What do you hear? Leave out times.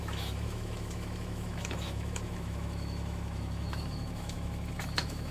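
Case CX17C mini-excavator's diesel engine running steadily under load while its bucket digs a trench.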